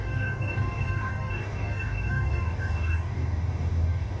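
COASTER push-pull commuter train approaching slowly: a steady low rumble that swells a little toward the end. Faint thin high tones sound over it and stop about two and a half seconds in.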